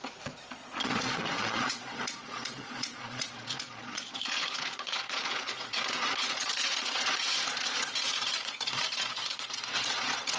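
Royal Sovereign FS-500 electric coin sorter running with a low motor hum and sharp clicks about twice a second, then a cupful of coins poured into its hopper, clinking and jingling continuously as they are sorted into the tubes from about three and a half seconds in.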